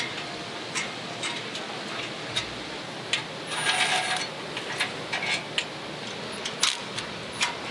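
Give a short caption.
Cordless Milwaukee driver running out exhaust mounting bolts in two short bursts.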